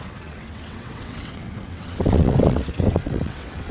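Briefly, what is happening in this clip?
Truck driving through deep mud ruts: tyres splashing and churning, with mud and water spattering against the body.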